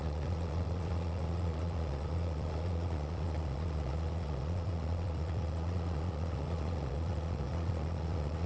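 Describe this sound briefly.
Cessna 172's four-cylinder piston engine and propeller running steadily while taxiing, heard from inside the cabin.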